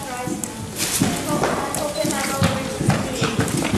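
Children's voices from a stage in a large hall, with short hollow knocks of footsteps on the stage scattered through.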